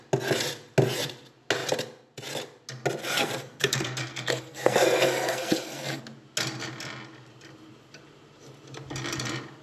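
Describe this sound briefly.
Frost being scraped off the inside wall of a freezer in rough rasping strokes.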